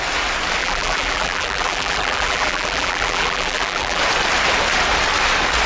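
Concert hall audience applauding steadily, the clapping growing slightly louder toward the end.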